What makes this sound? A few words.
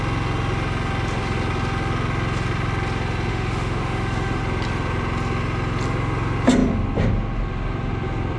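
miter saw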